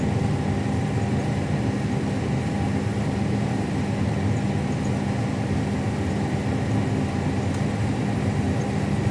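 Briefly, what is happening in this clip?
John Deere combine running while harvesting wheat, heard from inside the cab.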